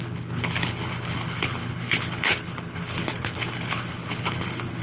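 Bubble wrap and plastic packaging being handled and pulled open: soft crinkling with scattered sharp crackles and clicks.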